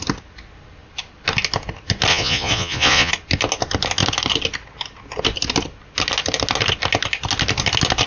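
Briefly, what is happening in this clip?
Fast touch typing on a Happy Hacking Keyboard with Topre electrostatic capacitive switches: a rapid, dense run of keystrokes with a few short pauses between bursts.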